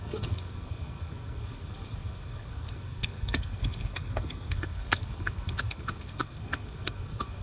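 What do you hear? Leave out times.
Coyote chewing and crunching on deer bones.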